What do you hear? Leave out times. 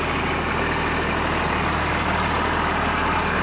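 Automated container-seedling sowing line running: a steady machine hum with a fast rattle as it fills the containers, punches the holes, drops the seeds and tops them with sand.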